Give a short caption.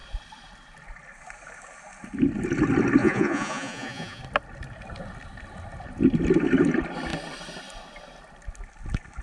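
A scuba diver breathing through a regulator underwater.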